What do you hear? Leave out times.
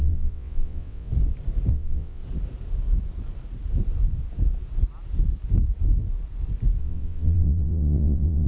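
Strong, gusty wind buffeting the microphone: a loud, uneven low rumble that swells and dips.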